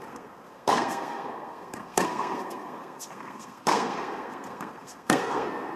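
Tennis ball being struck by rackets and bouncing on the court during a rally: four loud sharp pops about one and a half seconds apart with fainter knocks between, each ringing on in the echo of an indoor hall.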